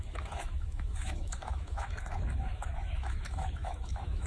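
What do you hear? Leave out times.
Baby macaque biting and chewing soft food: an irregular run of small wet mouth clicks and smacks over a low background rumble.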